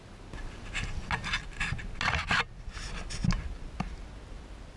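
Hands handling parts over an exposed engine crankshaft: a quick run of short rustles, scrapes and light clicks, with one dull knock about three seconds in.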